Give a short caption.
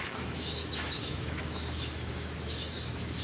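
Stick welding arc crackling and sizzling steadily as a weld bead is laid, over a steady low hum.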